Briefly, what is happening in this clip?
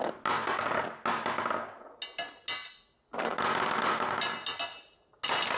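Steel marbles clattering and rattling through the stacked channels of a 3D-printed marble-clock multiplexer and spilling onto a wooden workbench, as its solenoid-driven release gates let them out. The clatter comes in six bursts with short pauses between.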